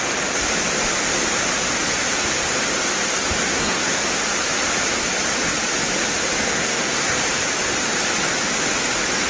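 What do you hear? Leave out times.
Tall waterfall plunging into a rock pool at close range: a steady, unbroken rush of falling water.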